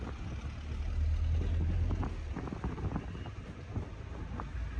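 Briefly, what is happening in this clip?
Low rumble of a moving road vehicle.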